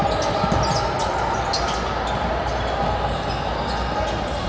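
Basketballs bouncing on a hardwood court, with short sharp knocks over the steady echoing din of a large gymnasium and indistinct voices.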